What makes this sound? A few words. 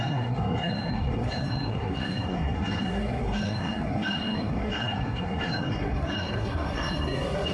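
train bell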